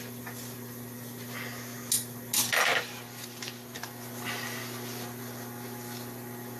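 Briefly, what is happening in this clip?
Steady hum of an industrial sewing machine's motor running while the machine is not stitching, with scattered metallic clinks and knocks as scissors and tools are handled on the machine table.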